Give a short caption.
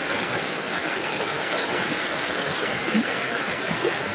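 River rapids rushing over rocks: a steady, even rush of white water.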